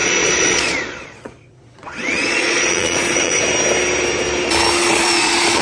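Electric hand mixer beating crumbly cookie dough in a glass bowl. Its motor whines steadily, winds down and stops for a moment about a second in, then spins back up and runs on.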